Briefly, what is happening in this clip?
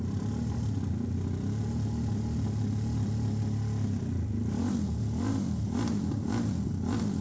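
Newly built, over-300cc, 70 mm-bore single-cylinder four-stroke engine of a modified Honda CG/Titan-based motorcycle running on its first start, throttle worked by hand. It runs loud and steady.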